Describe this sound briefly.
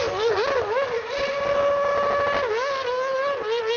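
2012 Red Bull RB8 Formula 1 car's 2.4-litre Renault RS27 V8, its pitch dropping as it slows.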